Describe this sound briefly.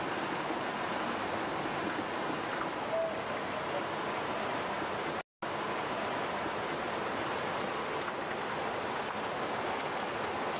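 Steady rain falling onto standing floodwater, an even hiss of drops on the water surface.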